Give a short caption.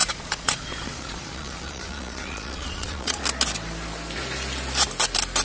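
Bare hacksaw blade sawing through a metal coil spring, worked by hand.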